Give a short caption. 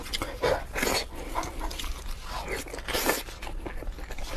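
Close-miked eating of braised pork knuckle: the soft, gelatinous skin and meat are pulled apart by gloved hands and chewed, with many short, wet mouth clicks.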